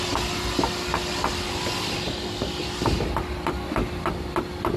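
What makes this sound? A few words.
chisel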